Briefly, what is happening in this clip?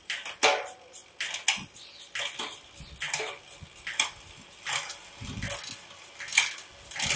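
Bicycle drivetrain turning on a workstand: LTWOO RX rear derailleur, chain and Sunshine 11-32 cassette. It gives a run of light, irregular clicks and ticks while the rear derailleur is being adjusted.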